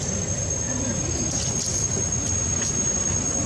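Steady high-pitched insect drone over a low rumbling background, with a few brief high chirps.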